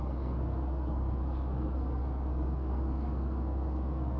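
Boeing 737 cabin noise in flight: a loud, steady drone of the jet engines and airflow, deep at the bottom with a constant hum over it.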